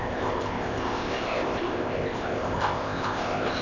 Markthalle Basel, Basel, Schweiz - alte Markthalle
Scenery in the alte Markthalle with its huge dome of 26 meters height which reflects with great echo all the noise produced by people eating & drinking, children playing and marquees preparing fresh food.
Zoom H6, MS Microphone
Basel, Switzerland, 10 February 2018